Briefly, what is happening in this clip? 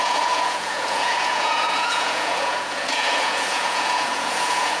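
Slow horizontal juice extractor running, its motor humming steadily at one pitch while small pieces of vegetables and apple are pressed into the auger with the plunger. Several sharp cracks come through as pieces are crushed.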